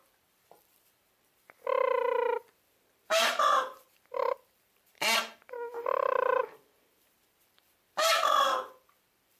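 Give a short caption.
Young peafowl giving alarm honks.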